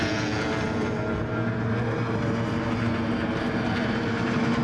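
Racing outboard motors on small hydroplanes running flat out round the course, a steady, high engine note with more than one motor heard at once.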